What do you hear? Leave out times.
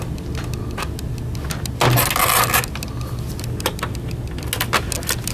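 Plastic snap clips of a laptop's bottom panel clicking and popping as a plastic guitar-pick pry tool is worked around the panel's edge.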